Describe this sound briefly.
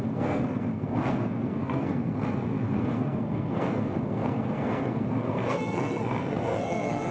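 Several small race motorcycles, underbone cub-prix bikes, idling and revving on a starting grid, with short repeated throttle blips.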